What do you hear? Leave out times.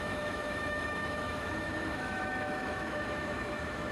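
NS Class 186 (Bombardier TRAXX) electric locomotive on the move, its traction equipment giving off several steady whining tones; one tone rises in pitch as it gathers speed.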